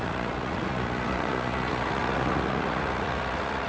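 Paramotor engine and propeller running steadily in flight, a constant drone heard close up from the pilot's harness.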